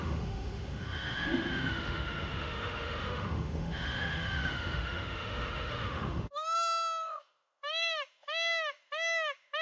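Animal calls: a long call falling in pitch, heard about three times over a steady noisy background, then, after a sudden change about two-thirds of the way in, a run of six short, clean calls that each rise and fall in pitch.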